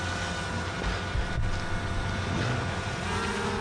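Steady low machine hum with a fainter tone that wavers in pitch, and a single low thump about one and a half seconds in.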